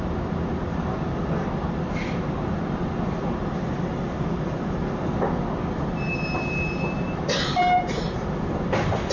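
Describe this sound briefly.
Running noise of a Hanshin 5550 series train heard from inside the cab, a steady rumble of wheels on rail as the train slows from about 60 km/h almost to a stop.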